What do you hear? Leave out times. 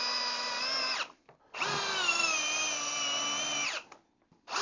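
Ridgid 18V brushless high-torque hammer drill driving 6-inch TimberLok screws into engineered wood.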